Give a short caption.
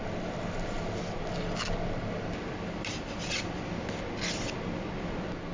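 A fillet knife working through a fish.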